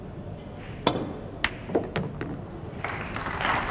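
Pool cue striking the cue ball about a second in, then several sharp clacks of pool balls colliding over the next second and a half. Audience applause starts and builds near the end.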